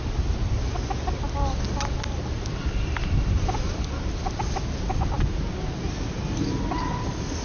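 Chickens clucking in short, scattered calls, with a few sharp clicks about two seconds in.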